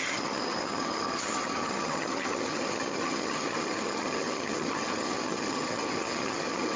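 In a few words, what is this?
machine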